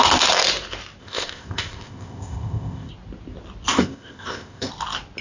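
Biting into a crisp Yorkshire pudding with a loud crunch, then chewing with smaller crunches and another sharp crunch about three and a half seconds in.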